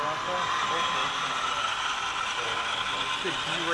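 HO scale model freight train of covered hoppers running past on the layout, a steady rolling noise of wheels on the rails. People are talking in the background, with a voice near the end.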